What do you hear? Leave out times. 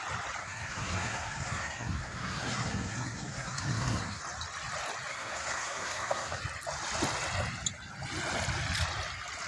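Small waves lapping and washing on a stony lake shore, a steady uneven wash with a low rumble underneath.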